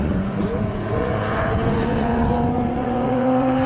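Race car engine accelerating under load, its pitch rising slowly and steadily as it pulls through a gear.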